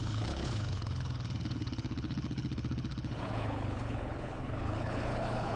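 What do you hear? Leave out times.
Yamaha Raptor 700R sport quad's single-cylinder four-stroke engine with an aftermarket Monster exhaust, running loudly as it is ridden, its pitch rising and falling with the throttle, heard from a camera mounted on the machine.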